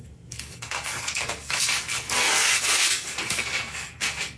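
A large sheet of paper rustling and crackling as it is handled and pulled away, loudest about two and a half to three seconds in.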